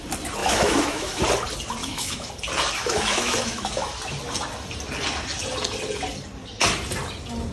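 Floodwater sloshing and splashing around a wooden boat as it is poled slowly through still water, with small drips and knocks throughout and one sharper knock or splash about six and a half seconds in.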